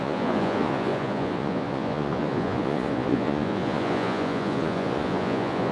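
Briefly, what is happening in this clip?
Sea waves washing against a rocky shore.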